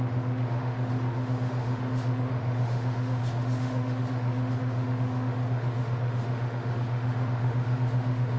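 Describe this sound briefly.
Steady low mechanical hum, unchanging throughout, with a few faint clicks scattered over it.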